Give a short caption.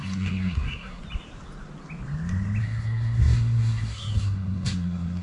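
Shorebird-side birds chirping and calling in quick short notes.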